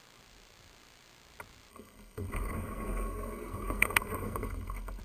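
Kayak being hauled through shallow floodwater: a noisy rush of splashing and hull scraping that starts suddenly about two and a half seconds in and lasts about three seconds. There are a few sharp knocks just after the middle, the loudest sound in the stretch.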